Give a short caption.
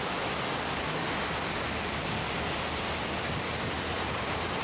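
Flash-flood water rushing over the stones of a shallow wadi bed, a steady rush mixed with wind buffeting the microphone.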